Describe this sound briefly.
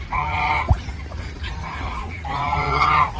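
Geese honking.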